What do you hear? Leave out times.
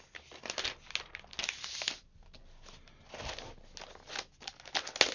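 Protective wrapper being peeled off the underside of a new laptop, with quiet irregular crinkling and tearing.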